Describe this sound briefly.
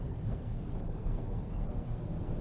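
In-cabin rumble of a Škoda Superb II with its 3.6-litre V6 and four-wheel drive, driving steadily over a snow-covered road: low engine and tyre noise.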